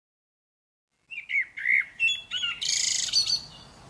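Birdsong starting about a second in: a series of short chirps, then a rapid, higher trill near the end.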